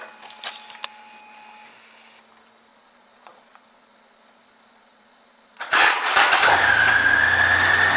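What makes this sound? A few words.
motorcycle engine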